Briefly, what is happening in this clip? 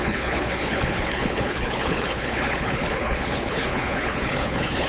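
Gas torch flame hissing steadily as squid is seared in it, over a constant low hum of the boat's machinery.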